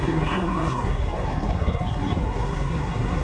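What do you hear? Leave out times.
Motorcycle engine running steadily at low speed, under the voices of people talking in a busy market.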